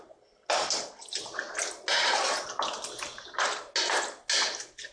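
Wooden spoon stirring chunky, brothy chili of beef, vegetables and diced tomatoes in a cast-aluminum Magnalite Dutch oven: a series of short wet sloshing strokes, starting about half a second in.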